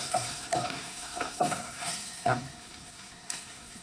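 A wooden spatula stirring sliced onions and spice powder frying in a non-stick pan, with a faint sizzle. There are several soft knocks of the spatula against the pan in the first two and a half seconds, and the stirring goes quieter after that.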